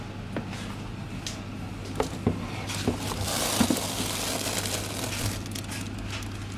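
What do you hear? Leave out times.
A refrigerator being opened and handled.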